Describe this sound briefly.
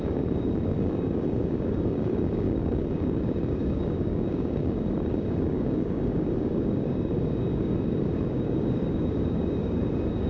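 Steady rush of wind and propeller noise from the Synchronus Goat electric ultralight in powered flight, heard from a camera on its wing, with a faint steady high whine above it.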